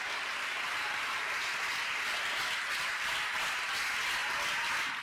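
Large audience applauding loudly after a speech, a dense steady clapping that cuts off abruptly near the end.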